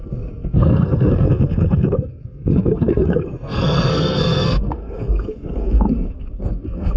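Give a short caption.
A diver's breathing heard underwater.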